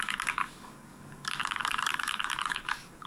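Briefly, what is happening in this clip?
GSKT-00 60% mechanical keyboard with lubed Fei switches, an aluminium plate and GMK keycaps, typed on in four bursts of rapid keystrokes with short pauses between them.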